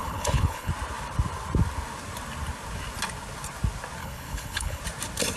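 Scattered clicks and light knocks of hands working ignition stick coils and their plastic connectors off the spark plugs of a motorcycle engine, over a low rumble. The loudest click comes about five seconds in.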